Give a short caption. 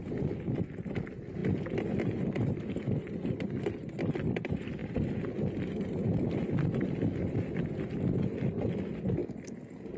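Electric mountain bike riding over a rough trail: tyre rumble and rapid knocks and rattles from the bike over bumps.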